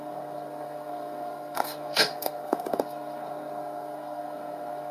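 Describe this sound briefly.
A few sharp clicks and knocks from small spice jars being handled and shaken over a tray, against a steady faint hum.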